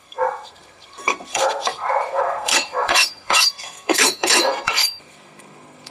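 Kitchen knife chopping on a wooden cutting board: softer knocks and scrapes, then a run of sharp chops, the loudest about three to five seconds in.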